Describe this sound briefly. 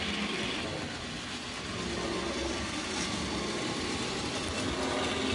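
Hornby AcHo HO-scale model trains running on the layout: a steady whirring of small electric motors with the rattle of wheels over the track.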